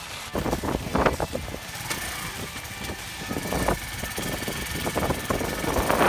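Barako motorcycle engine running steadily while riding along the road, with uneven wind buffeting on the microphone.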